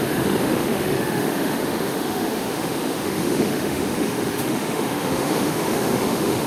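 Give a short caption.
Sea surf breaking and washing up a sandy beach: a steady rush of waves.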